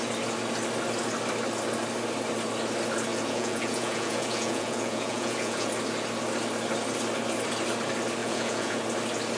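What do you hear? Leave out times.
Steady rush of water from an aquarium's circulation, a pump or filter keeping the water moving, with a steady hum running under it.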